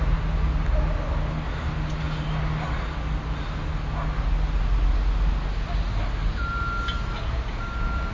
vancouver, construction close to bc palace - vancouver, construction close to bc place
early afternoon, workers in a secured road, some wind, some birds, the beeping sound of a construction car driving backwards
soundmap international
social ambiences/ listen to the people - in & outdoor nearfield recordings
new street close to bc place